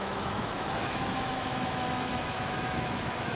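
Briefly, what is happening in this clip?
Bix3 RC plane's electric motor and pusher propeller running on a low landing approach, a steady whine whose pitch dips and rises a little as the throttle is worked, under heavy wind rush on the onboard camera.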